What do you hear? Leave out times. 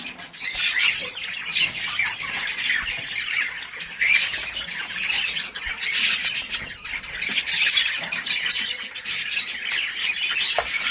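Lovebirds chattering nonstop in a dense stream of shrill chirps and squawks.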